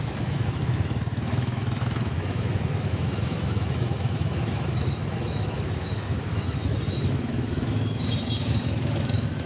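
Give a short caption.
City street traffic of motorbikes and buses, a steady low rumble of engines and road noise.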